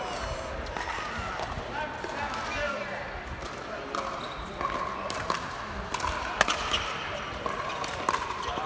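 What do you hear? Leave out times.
Pickleball paddles hitting plastic pickleballs: sharp pops repeating through the rallies. People talk throughout in the background.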